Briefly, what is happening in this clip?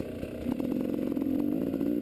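2012 KTM 250 XC-W single-cylinder two-stroke engine being ridden on a dirt trail, its pitch rising and falling repeatedly with the throttle and gear changes.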